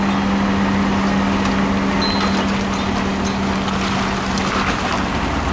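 A 4x4's engine running at a steady speed, a constant low hum under some broad outdoor noise.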